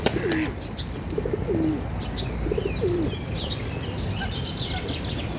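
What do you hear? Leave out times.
Feral pigeons cooing over and over in low, rolling calls, with small songbirds chirping higher above them.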